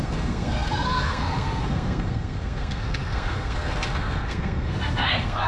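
Loud, steady wind buffeting the camera's microphone as a bicycle rolls fast downhill, with a brief call about half a second in and voices near the end.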